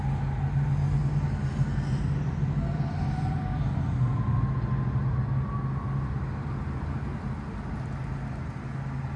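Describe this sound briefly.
2006 Lincoln Mark LT's V8 engine idling, a steady low hum.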